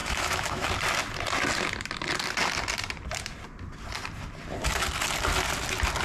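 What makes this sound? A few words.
plastic packaging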